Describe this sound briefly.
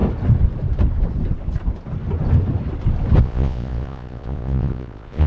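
Wind buffeting the microphone in uneven gusts, a heavy low rumble, with water slapping against the side of a small boat.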